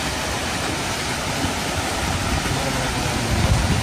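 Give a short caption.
Steady outdoor background hiss in dense bush.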